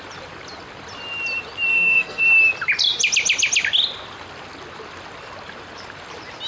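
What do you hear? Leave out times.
A songbird singing.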